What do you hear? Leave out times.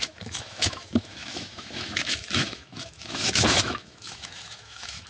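A cardboard box being opened by hand: scattered knocks and cardboard rustles.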